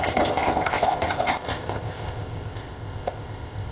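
A metal spoon stirring pre-workout powder into water in a plastic blender cup: liquid sloshing with small, irregular clinks and taps.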